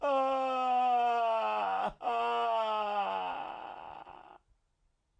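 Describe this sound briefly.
A man wailing in emotional release.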